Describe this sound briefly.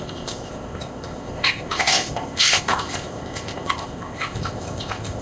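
A dog crunching and chewing a chicken-foot treat.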